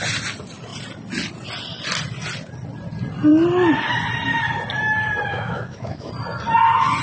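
A rooster crowing: one long crow of about two and a half seconds starting about three seconds in, with a shorter call near the end. A few short scuffing noises come before it.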